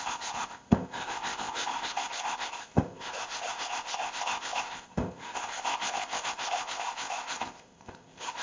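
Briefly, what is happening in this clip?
Round file rasping back and forth inside the worn hub of a plastic lawn mower wheel, reaming the bore out to take a metal spacer.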